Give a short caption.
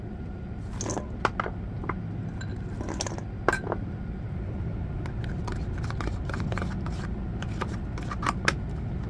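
Kitchen food-prep sounds over a steady low hum.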